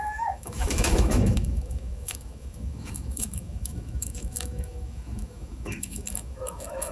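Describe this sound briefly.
Pigeons calling a few times, short cooing calls, over soft clicks and rubbing from fingers picking at an eggshell.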